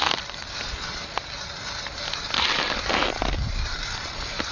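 Crunching of snow and ice underfoot or under the ice skimmer at an ice-fishing hole, three times: briefly near the start, longer in the middle, and again at the very end, over a steady hiss.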